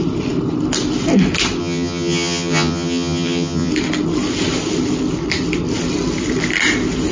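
Cooked crab legs being snapped and pulled apart by gloved hands: a few short, sharp cracks of shell scattered through, the loudest near the end, over a steady low hum.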